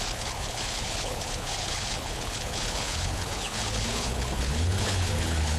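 A motor vehicle's engine off-camera, a low rumble that builds through the second half, rising in pitch as it accelerates and loudest near the end.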